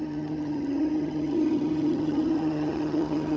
Sound effects > Vehicles
A tram passing by in Tampere, Finland. Recorded with OnePlus Nord 4.